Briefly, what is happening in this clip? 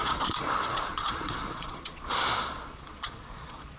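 Scattered sharp clicks and ticks, about six at irregular intervals, over soft rustling.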